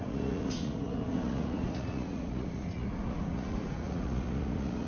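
Crown school bus engine running steadily under way, heard from inside the driver's cab, with one sharp click about a second in.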